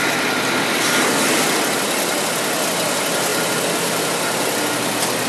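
Fifth-generation Chevrolet Camaro's engine idling steadily, a low even hum with no change in speed.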